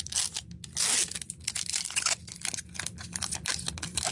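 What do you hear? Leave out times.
Trading cards being handled between call-outs: a quick, irregular run of crisp scraping and crackling rustles as card stock slides against card stock and packaging.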